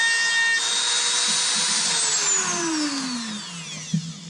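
Small Dremel rotary tool with a felt polishing bit running at speed with a steady high whine while buffing a piece of slag. About one and a half seconds in it is switched off and the whine falls steadily in pitch as the motor spins down, dying out near the end.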